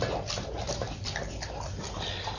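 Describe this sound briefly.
A Jindo-mix dog eating soft cooked rice-and-vegetable food from a stainless steel bowl: continual wet chewing and lapping with many quick irregular clicks against the metal bowl. A hungry dog eating fast.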